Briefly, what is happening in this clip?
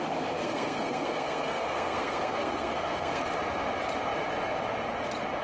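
Electric locomotive hauling a rake of unpowered Tobu 500 series Revaty cars past at close range.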